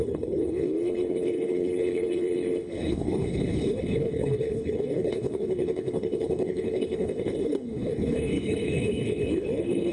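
Several sport motorcycle engines being revved hard in place, their pitch climbing and dropping over one another. One is held at high revs for a second or two about a second in, and again near the end.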